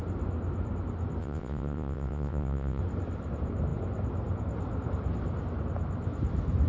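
The Lobo Marinho ferry's diesel engines run as a steady low rumble while the ship manoeuvres in the harbour, swelling a little near the end.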